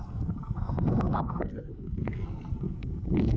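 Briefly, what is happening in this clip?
Underwater sound on a snorkeler's camera: surging low rumble of moving water and bubbles.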